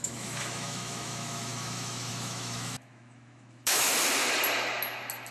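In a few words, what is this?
pistol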